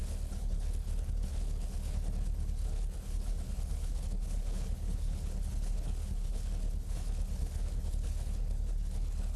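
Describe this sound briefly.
Piston engine and propeller of a high-wing light aircraft idling on the ground: a steady, low rumble.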